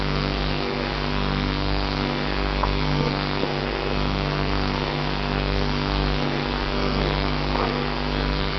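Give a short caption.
Steady electrical hum made of several fixed tones over a hiss, unchanging throughout, with a few faint short sounds late on.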